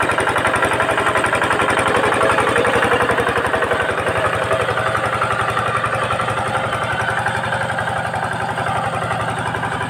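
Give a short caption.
Single-cylinder diesel engine of a Quick two-wheel hand tractor running steadily under load while pulling a harrow through dry soil, with a fast, even chugging beat.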